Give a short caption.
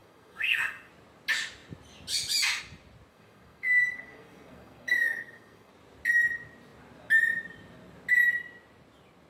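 African grey parrot calling. It gives a series of short, evenly spaced whistled notes.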